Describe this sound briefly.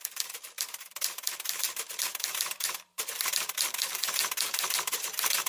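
Typewriter keys striking in a rapid, uneven stream of sharp clacks.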